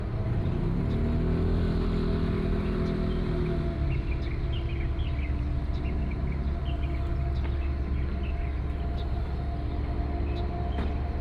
Zhishan Rd., Taimali Township - Beside the road
in the morning, birds sound, traffic sound, Chicken cry